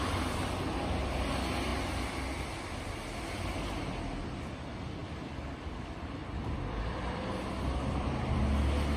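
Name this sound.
ambient noise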